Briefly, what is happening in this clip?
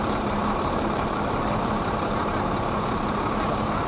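A heavy vehicle's engine running steadily, with a constant hum.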